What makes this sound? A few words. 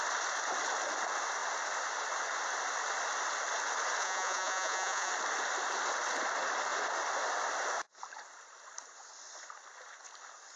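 river rapids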